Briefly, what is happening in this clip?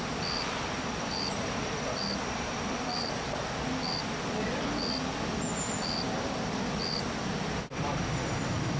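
Outdoor bird and insect ambience.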